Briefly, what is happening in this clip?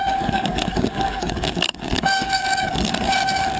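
Mountain bike brakes squealing with a steady, horn-like tone in several long stretches, over wind on the microphone and the rumble of tyres on a rocky dirt trail.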